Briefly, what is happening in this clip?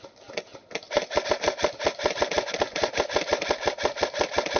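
AK-style airsoft electric rifle firing on full auto, its gearbox cycling in a fast, even rattle of shots.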